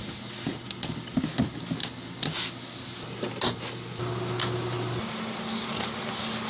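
Sharp, irregular clicks and taps of things being picked up and handled, then, near the end, scissors snipping through fiberglass cloth. A faint steady hum runs under the second half.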